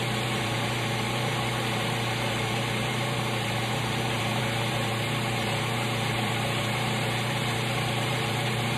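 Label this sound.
food processor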